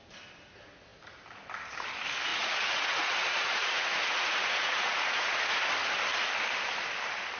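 Audience applause that swells about one and a half seconds in, holds, and dies away near the end as the conductor bows.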